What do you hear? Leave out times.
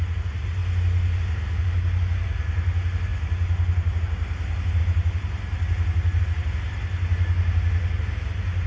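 Diesel-electric freight locomotive approaching slowly, its engine a steady low rumble.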